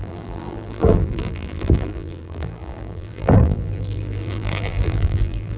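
Objects being set down on a wooden workbench: two sharp knocks about two and a half seconds apart, the second the louder, with a lighter knock between them.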